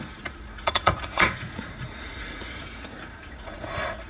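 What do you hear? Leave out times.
Brother Boutique 751 sewing machine's needle and hook mechanism turned over by hand, giving light mechanical clicks.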